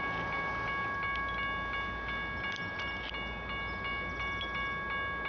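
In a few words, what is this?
train horn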